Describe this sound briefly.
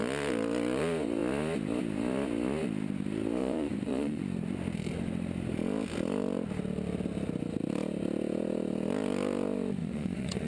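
Dirt bike engine revving up and down continuously as it is ridden over rough trail, with rattling from the bike.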